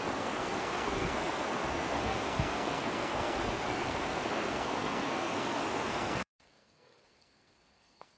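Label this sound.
stream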